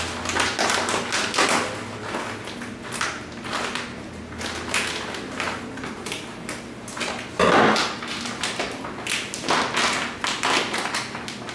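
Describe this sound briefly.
Scissors snipping open a plastic bag of flour.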